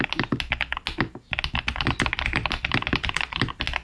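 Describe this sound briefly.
Fast typing on a mechanical keyboard fitted with lubed Akko Cream Yellow linear switches, in an Akko Top75 acrylic-case keyboard with a brass plate, PCB foam and PBT keycaps.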